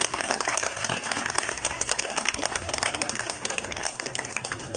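Audience applause dying away, the dense clapping thinning to scattered claps.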